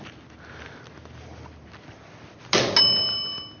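A knock about three seconds in, followed at once by a bright metallic ding that rings for under a second. It is the tossed magnetic work light striking and sticking to a steel cabinet.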